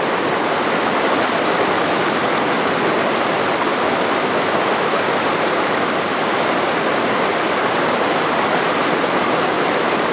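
Steady rushing of a small waterfall pouring into a mountain stream pool, an even, unbroken water noise.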